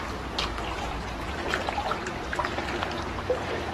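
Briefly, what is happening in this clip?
Steady trickling and rushing of water circulating through a reef aquarium.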